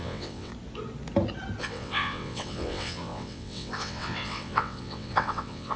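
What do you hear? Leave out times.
Metal spoon clinking and scraping against a plate as spaghetti with cassava flour is scooped up, with close-up chewing between.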